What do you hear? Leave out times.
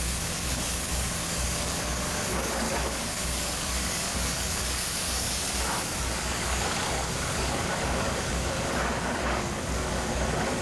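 Diesel engines of heavy road-work trucks running steadily, with a continuous hiss over a low engine rumble.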